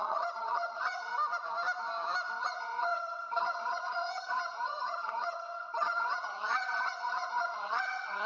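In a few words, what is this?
goose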